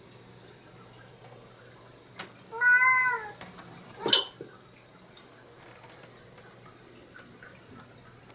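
A domestic cat meows once about two and a half seconds in, a single call of under a second that rises and then falls in pitch. A second later comes one short sharp click, the loudest sound.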